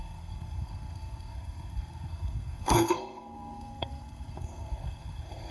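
A single air rifle shot: one sharp crack about three seconds in, followed by a short ringing tone.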